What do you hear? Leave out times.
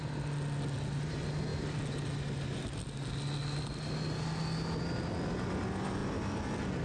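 Kawasaki GPZ900R's inline-four engine running under way through a run of bends.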